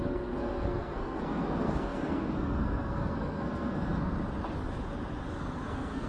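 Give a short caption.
Segway Ninebot F2 Pro electric scooter riding uphill: its motor whine slowly rises in pitch as the scooter gains speed, alongside a steadier higher whine, over heavy wind and tyre rumble on asphalt.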